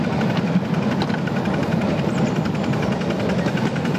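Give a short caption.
Passenger carriages of a 7¼ inch gauge miniature steam railway rolling along the track: a steady rumble with a continuous fine rattle of wheels on rail.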